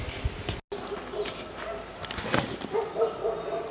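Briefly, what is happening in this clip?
Birds chirping in short rising and falling calls, with scattered knocks and scuffs of footsteps on a stony trail.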